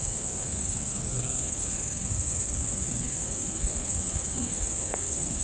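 Steady, high-pitched chorus of insects, a continuous chirring.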